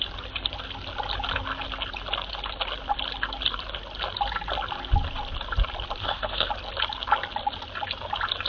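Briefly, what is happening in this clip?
Water trickling steadily.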